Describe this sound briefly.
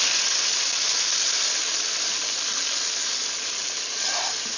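Whole chicken sizzling steadily in hot ghee in a pot as it is browned and turned.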